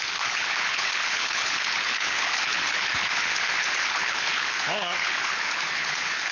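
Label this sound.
applause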